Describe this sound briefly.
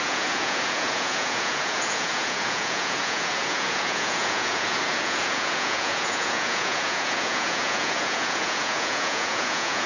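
Waterfall pouring into a rocky plunge pool, a steady rush of falling and churning water.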